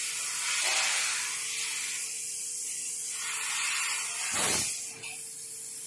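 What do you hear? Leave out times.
Fiber laser cutting machine cutting sheet steel.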